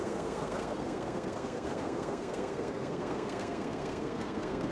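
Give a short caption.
Steady rushing noise on the deck of a ferry under way: wind buffeting the microphone over the ferry's movement through the water, even and unbroken.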